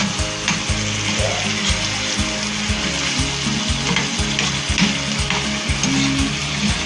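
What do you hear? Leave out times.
Canned corned chicken sizzling in hot oil in a frying pan as it is stirred, with irregular clicks and scrapes of a metal spatula against the pan. It is being fried and stirred until its liquid cooks off.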